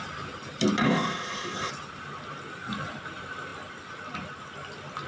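A sharp knock, then a ringing metallic clink about half a second in, as a serving spoon strikes the pot of fish-head curry; after that only a faint steady hum.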